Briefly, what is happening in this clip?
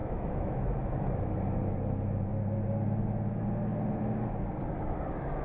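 The six-cylinder engine of a 1969 Ford Aero Willys runs steadily at highway speed, heard inside the cabin over road and wind noise.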